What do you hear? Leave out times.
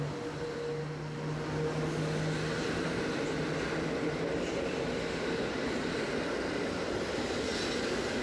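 PKP Intercity passenger coaches rolling past along the platform: a steady rumble and rattle of wheels on rail.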